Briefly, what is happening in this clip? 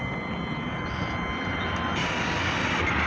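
Small birds chirping repeatedly over a steady low rumble from a large construction site.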